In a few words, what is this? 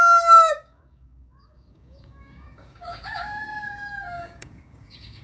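rooster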